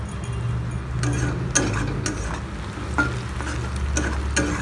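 Sliced onions sizzling in hot oil in a metal kadai while a spatula stirs them, scraping and knocking against the pan about six times at uneven intervals.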